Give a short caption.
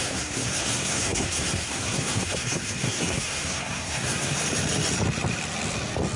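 Steady background noise with a few sharp knocks.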